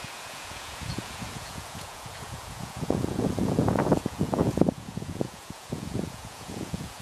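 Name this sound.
wind noise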